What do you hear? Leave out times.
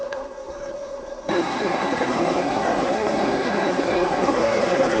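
London Underground Metropolitan line A Stock train.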